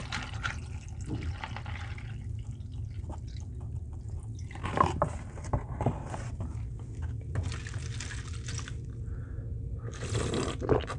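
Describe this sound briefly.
Green grape ade poured from a spouted pouch over ice in plastic cups: a splashing pour in several stretches, with the ice cracking and clinking.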